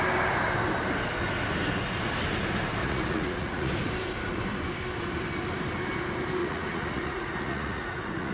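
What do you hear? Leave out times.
Loaded container wagons of a long intermodal freight train rolling past on electrified main-line track: a continuous rumble and hiss of steel wheels on rail that swells and eases.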